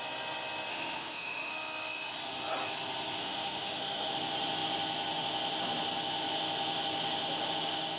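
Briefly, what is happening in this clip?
Table saw with a circular blade for acrylic running at speed with a steady whine.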